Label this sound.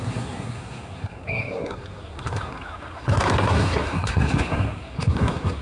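mountain bike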